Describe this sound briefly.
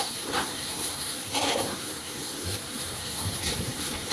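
Metal spatula stirring minced meat in sauce in a wok over a steady sizzle.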